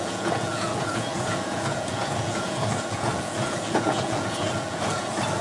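Gym treadmill running: a steady motor whine over the rumble of the moving belt.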